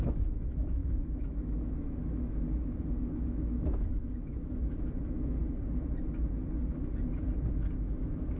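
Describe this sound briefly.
Steady low rumble of a car driving, heard from inside the cabin: tyre and engine noise with a constant low hum.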